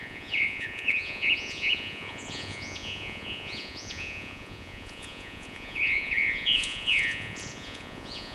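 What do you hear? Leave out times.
Birds chirping: three bursts of quick, high chirps spread through the stretch, over a steady background hiss.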